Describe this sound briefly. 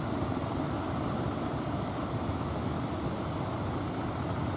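Engines of wooden fishing boats running steadily as they motor in through the swell, over a constant wash of sea noise.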